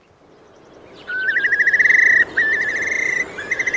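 Background ambience fading in from near silence, then loud trilling animal calls starting a little over a second in. The calls come as rapid pulsed trills on a nearly steady pitch, in several runs with short breaks.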